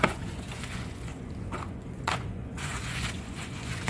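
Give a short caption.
Bubble wrap crinkling and crackling as a bubble-wrapped packet is pulled out of a small cardboard box, with scattered light clicks and taps.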